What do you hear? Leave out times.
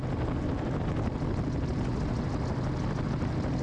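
Titanium gyroplane in cruise flight, heard from the rear seat: its engine and propeller drone steadily with an even rush of air. The drone holds a constant pitch throughout.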